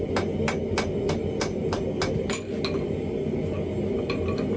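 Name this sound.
hammer on anvil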